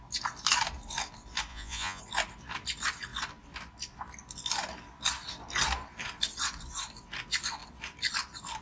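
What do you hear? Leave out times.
Close-miked biting and chewing of thin shells of green-tinted ice: a dense run of sharp crunches and crackles, with a few louder bites standing out.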